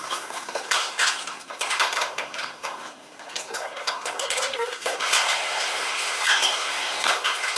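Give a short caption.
Sheet steel being handled and trimmed on a mechanical guillotine shear: metallic clanks, clinks and rattles of the sheets on the steel bed, broken by several louder stretches of steady noise.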